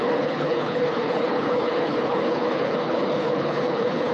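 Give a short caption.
Class 91 electric locomotive 91107 running as it pulls its train slowly away: a loud, steady electric drone with several held tones over a broad hum.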